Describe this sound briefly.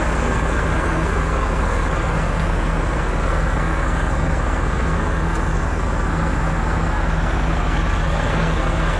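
Heavy diesel engines running steadily at idle, from mining heavy equipment, a big bulldozer and a lowboy truck.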